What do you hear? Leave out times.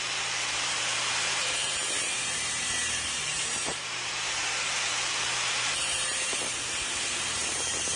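Angle grinder with an abrasive cut-off disc cutting through a cast iron drain pipe.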